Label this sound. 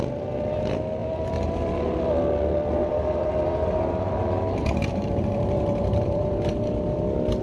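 engine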